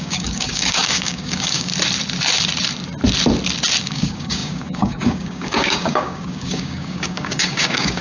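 Plastic packaging crinkling and crackling with irregular sharp clicks as the wrapping and clear plastic card case of a Pokémon trading card tin are pulled off and handled.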